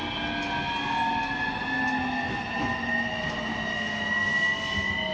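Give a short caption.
Inverter whine of a JR E231 series electric train heard on board, over the rumble of the running train. Its tones change in pitch steadily as the train runs, the main ones rising slowly while a lower one falls.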